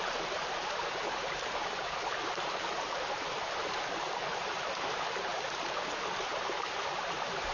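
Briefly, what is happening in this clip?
Running water of a stream: a steady rush and splash without the rise and fall of breaking waves.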